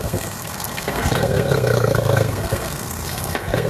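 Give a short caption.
2010 Yamaha 9.9 hp two-stroke outboard running on a garden-hose water supply.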